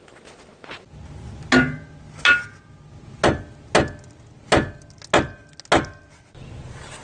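Seven sharp knocks of a hand tool striking the metal bump stop mount under a Dodge Grand Caravan. They come about every half second to second, and each rings briefly.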